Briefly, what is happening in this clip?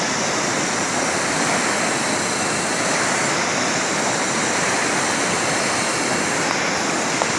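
Steady rushing water, a constant even roar like a fast stream or rapids.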